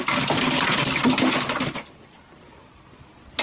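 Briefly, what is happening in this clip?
Black-capped lory bathing in a plastic water dish.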